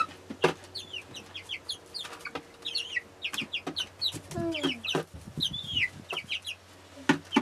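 Young chickens pecking feed pellets off the tops of plastic buckets, making sharp irregular taps, mixed with their short high peeps and chirps throughout. One louder, falling squawk comes about four seconds in.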